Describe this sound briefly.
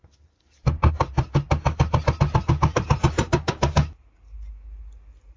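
A restored Roulomat Senior 60 coin-counting machine runs briefly.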